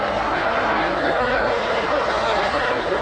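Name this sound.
jet engine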